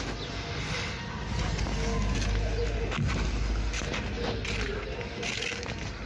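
Low wind rumble on the microphone with faint footsteps on a concrete rooftop, and a short low vocal sound about two and a half seconds in.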